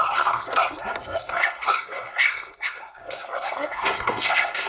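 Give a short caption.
A litter of 17-day-old German Shepherd puppies whining and squeaking, many short rising-and-falling cries overlapping each other.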